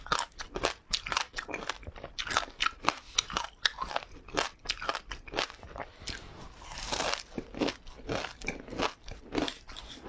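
Close-up crunchy biting and chewing of oil-fried dried chilies and crisp fried perilla and flax seeds. It comes as a rapid, irregular run of sharp crunches, several a second.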